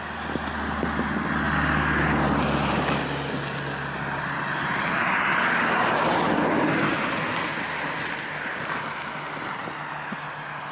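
Road traffic: a car passing, its tyre hiss swelling to its loudest about five and a half seconds in and then fading away.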